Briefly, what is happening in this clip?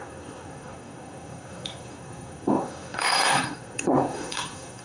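Steel and bronze machine parts and an Allen key handled and set down on a wooden workbench.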